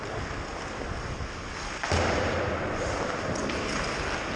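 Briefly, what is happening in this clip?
Hockey practice on ice heard through a body-worn action camera's microphone.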